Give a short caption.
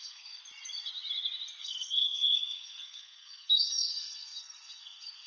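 Birds singing: a varied mix of chirps, trills and whistled phrases.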